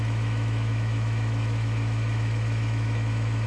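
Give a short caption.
Kubota BX1850 compact tractor's three-cylinder diesel engine running steadily.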